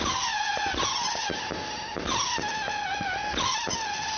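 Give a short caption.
A 50-shot consumer firework cake firing shot after shot in quick succession. Each shot whistles on the way up with a pitch that falls, among sharp bangs and crackles from the brocade breaks.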